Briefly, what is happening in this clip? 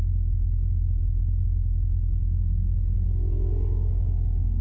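Vehicle engine idling with a steady deep rumble while stopped.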